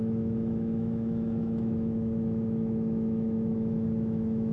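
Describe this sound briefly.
Lake Renegade amphibian's pylon-mounted pusher engine and propeller, a steady drone heard from inside the cockpit.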